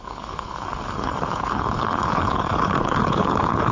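Coffee brewing with a bubbling, boiling noise that fades in and grows steadily louder.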